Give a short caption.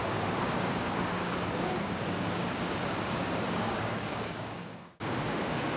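Steady rushing noise of surf and wind at a rough ocean inlet.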